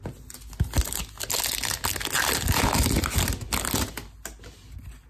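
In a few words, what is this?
card pack wrapper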